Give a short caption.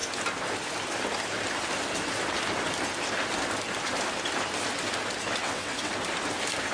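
Steady rain falling on an old rusty metal gate and mossy concrete, with many single drop hits heard through the rain.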